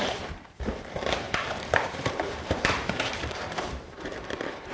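Inflated latex balloons rubbing and squeaking against one another as a four-balloon cluster is worked onto a balloon garland. Irregular squeaks and taps come in quick succession, fading away near the end.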